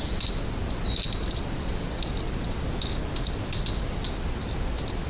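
A European robin pecking at seed and dried mealworms in a plastic feeding dish: irregular sharp clicks and taps, some with short high chirps, over a steady low rumble.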